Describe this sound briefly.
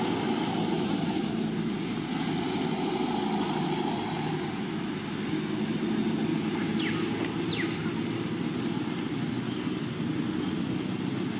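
A steady low rumble, even in loudness.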